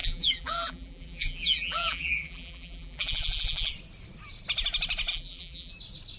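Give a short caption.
Birds calling.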